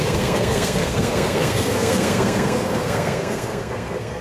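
Freight cars rolling past on the rails, a dense steady wheel-and-rail noise that dies away over the last couple of seconds as the end of the train goes by.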